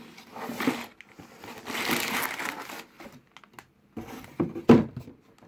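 Plastic bags of Lego Technic pieces crinkling as they are poured out of a cardboard box onto a desk, with a few sharp thumps as they land, the loudest about five seconds in.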